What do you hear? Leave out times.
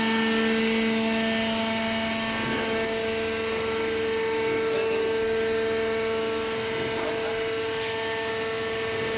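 Hydraulic cardboard baler's electric motor and hydraulic pump running.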